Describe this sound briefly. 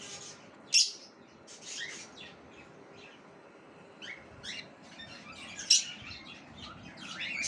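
Pet parrots, a yellow Indian ringneck parakeet with a young parrot chick, giving short, high, shrill chirps and screeches in bursts with brief pauses.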